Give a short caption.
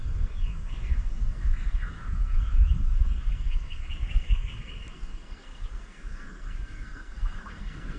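Wild birds calling in the Australian bush in the morning: scattered chirps and sliding calls, a fast trill of repeated notes, and a held whistle, over a steady low rumble.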